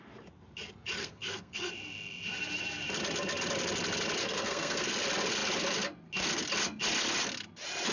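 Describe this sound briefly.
Cordless impact wrench driving in the steering gearbox mounting bolts.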